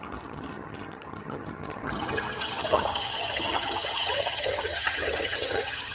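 A toilet flushing: a rush of water that sets in about two seconds in and dies away near the end.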